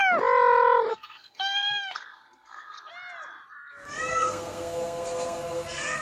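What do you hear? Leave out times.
A cat meowing.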